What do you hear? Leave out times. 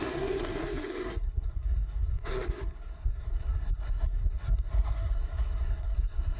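Union Pacific 844's steam chime whistle sounds a chord in three blasts.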